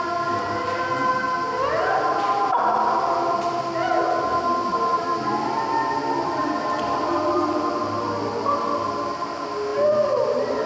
Venedig, Italien - Venice Biennale - British Pavillion
At the Venice Biennale 2022 inside the british pavillion. The sound of black female voices in an installation work " Feeling her way" by Sonia Boyce - feat. Errollyn Wallen, Jacqui Dankworth, Poppy Ajudha, Sofia Jernberg and Tanita Tikaram.
international ambiences
soundscapes and art environments